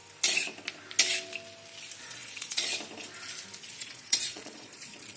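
Dry coconut slices roasting on a hot flat iron tawa, turned by hand: several sharp scraping strokes of the pieces across the griddle over a steady low background.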